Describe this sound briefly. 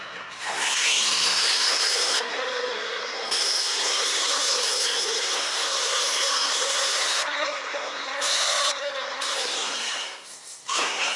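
Electric motors of a Clodbuster RC monster truck whining as it spins donuts, the whine rising and falling with the throttle, over the scrub of its tires on a concrete floor.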